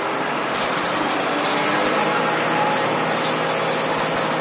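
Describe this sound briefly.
Truck engine running while driving on a gravel road, heard from inside the cab, with an irregular crackle and rattle from the gravel under the tyres.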